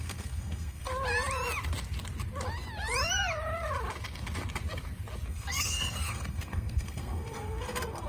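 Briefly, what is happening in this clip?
Newborn kittens mewing while jostling for teats as they nurse.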